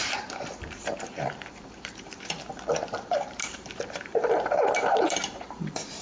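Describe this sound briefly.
Pug eating dry kibble from a stainless-steel bowl.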